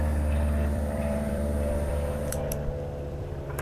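Butane torch lighter being worked to light a cigar, with a couple of soft thumps about two seconds in and then sharp clicks, over a steady low hum.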